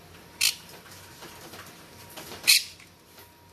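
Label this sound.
parrot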